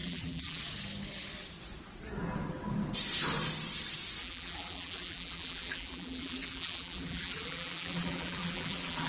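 PVC sheet production line running, heard as a steady high hiss with a low rumble beneath; the hiss thins for a moment about one and a half seconds in, comes back sharply, and cuts off suddenly near the end.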